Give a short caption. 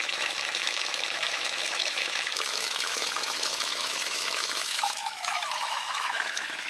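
Thin stream of water pouring from a bamboo spout and splashing onto wet rocks, a steady trickling and splashing.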